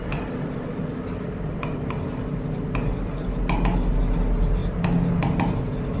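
Stylus writing on the glass face of an interactive touchscreen board: a faint string of irregular taps and short scratches as handwriting goes on.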